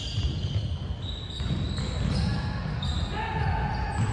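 Basketball game sounds on a gym court: a ball bouncing, with many short high squeaks of sneakers on the hardwood floor at shifting pitches, and voices in the background.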